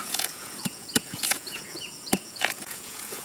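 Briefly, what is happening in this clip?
Machete blade cutting and prying into a halved jackfruit's fibrous flesh, a run of irregular sharp snaps and crunches, over a steady high insect buzz.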